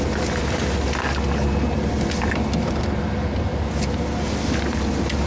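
Steady low hum of a boat's electric trolling motor, with scattered light clicks and a couple of short rustles as a small smallmouth bass is swung into the boat and handled.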